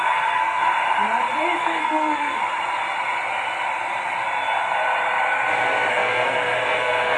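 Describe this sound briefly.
A Revlon One-Step hot-air brush dryer runs continuously as it is drawn through the hair, making a steady whir and rush of air. Its tone shifts slightly a few times.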